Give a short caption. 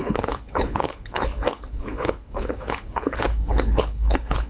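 Close-miked biting and chewing of frozen ice cream bars.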